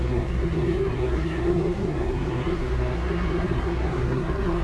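Steady hum inside a car with the engine running: an even hiss with one constant low tone and a low rumble beneath it.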